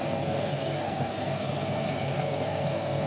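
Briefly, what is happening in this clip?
Steady hum of a small electric motor in a spray-painting setup.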